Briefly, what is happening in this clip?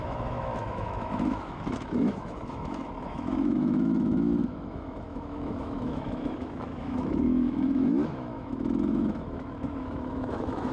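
Two-stroke enduro dirt bike engine being ridden hard. The revs climb and drop over and over with the throttle, with several louder bursts of acceleration.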